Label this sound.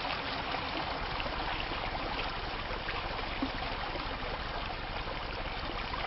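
creek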